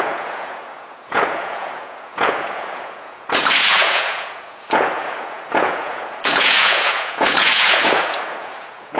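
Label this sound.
suppressed rifle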